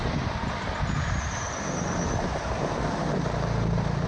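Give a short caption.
Steady rain falling on a flooded gutter while water drains into a curb-inlet grate, with a low rumble of wind on the microphone.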